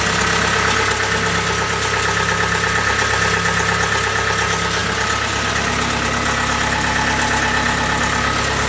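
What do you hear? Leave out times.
Diesel engine of a used Kubota DC70 rice combine harvester running steadily at a constant speed, with its belt-driven pulleys turning.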